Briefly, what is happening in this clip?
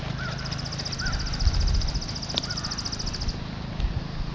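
Horse's hooves thudding dully on a dirt and grass arena as it is lunged under a rider.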